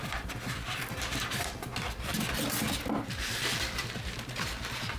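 Polystyrene foam packing blocks and cardboard being handled as they are pulled off a boxed rifle replica: rustling with scattered light clicks and knocks, and a sharper knock about three seconds in.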